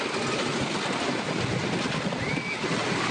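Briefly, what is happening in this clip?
GoldStriker wooden roller coaster train running at speed over its track, a loud steady rumble and rattle throughout.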